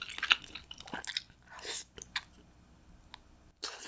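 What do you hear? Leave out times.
Close-miked eating of crunchy food: rapid crackly bites and chewing crunches.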